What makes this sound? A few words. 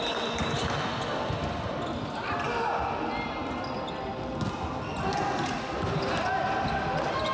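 volleyball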